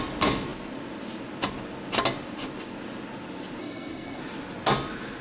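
Steel exhaust pipe clinking and knocking against the exhaust pipes as it is pushed into place by hand: two sharp knocks at the start, a few lighter taps, and another sharp knock about four and a half seconds in, over a steady background hum.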